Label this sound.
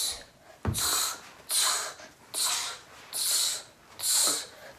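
breathing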